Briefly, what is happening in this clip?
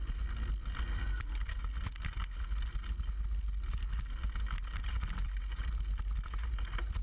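Wind rumbling on an action camera's microphone, mixed with the rattle of mountain-bike tyres on a dirt and gravel singletrack during a fast descent.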